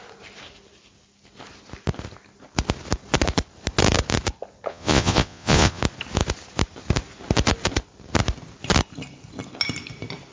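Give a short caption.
A person biting and chewing dry chalk close to a clip-on microphone.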